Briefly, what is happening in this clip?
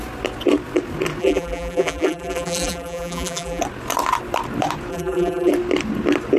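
Close-up crunching and chewing of hard, brittle pieces of broken clay pot, in repeated runs of sharp crunches with short pauses, mixed with a metal spoon clinking and scraping on a ceramic plate.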